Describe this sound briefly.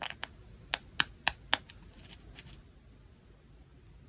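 The sugary crumb coating of giant strawberry marshmallows scratching and rasping as they are rubbed and squeezed together between fingers.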